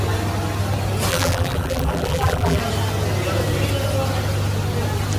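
Indistinct voices talking in the background over a steady low hum, with a brief swish about a second in.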